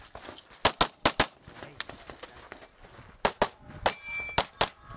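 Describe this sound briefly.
Handgun fire at close range: dozens of sharp pistol shots in quick succession, many in rapid pairs of two shots on each target.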